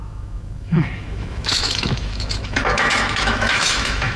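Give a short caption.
Metal chain and padlock on a wooden cell door rattling and clinking in three bursts as the door is chained and locked.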